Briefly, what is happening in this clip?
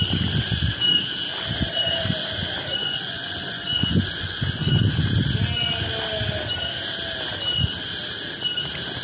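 A chorus of cicadas (tonggeret) keeps up a steady, high-pitched shrill buzz that pulses in an even rhythm, with irregular low thumps and rumbles underneath.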